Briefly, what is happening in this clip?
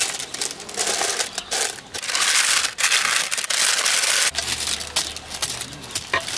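Hands working over a pizza in an aluminium pan: rustling and light clicks as grated cheese and salt are scattered over the toppings.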